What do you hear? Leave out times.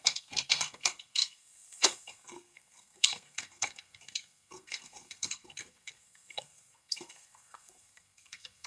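Irregular small clicks and taps of hands working plastic and screws on a ceiling smoke alarm mounting plate.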